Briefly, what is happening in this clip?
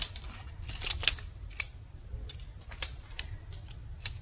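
Shock-corded aluminium tent pole sections clicking and knocking together as the pole is unfolded and joined, an irregular string of sharp clicks.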